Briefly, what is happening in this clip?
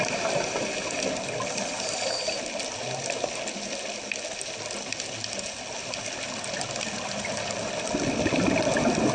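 Scuba diver's regulator breathing heard underwater.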